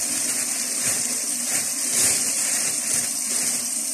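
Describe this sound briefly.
Kitchen tap running steadily into a sink, with plastic bags rustling and crinkling as shrimp are handled and a few sharp knocks.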